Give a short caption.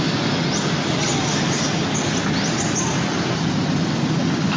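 Outdoor ambience with a steady low background noise.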